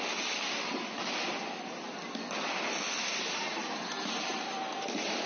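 Three loud explosive bangs, about two and a half seconds apart, each trailing off in a rushing echo.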